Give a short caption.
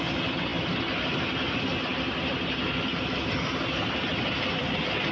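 A fishing boat's engine running steadily, at an even level throughout.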